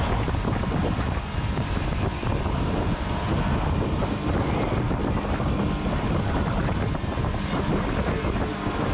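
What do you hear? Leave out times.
Open water taxi boat running at speed: its motor drones steadily under the rush of spray off the hull and heavy wind on the microphone.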